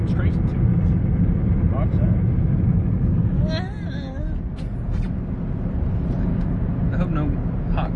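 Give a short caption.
Cabin noise of a Jeep on the move: a steady low rumble of engine and road noise.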